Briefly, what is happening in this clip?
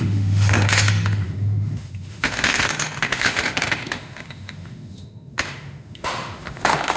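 Sticks of chalk clattering as they are tipped out of a box onto a plastic tray, in several bursts of tumbling and rattling.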